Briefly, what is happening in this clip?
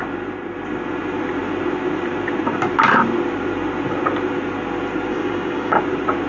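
Short knocks and clicks of a thread spool and scissors being handled on a wooden sewing-machine table.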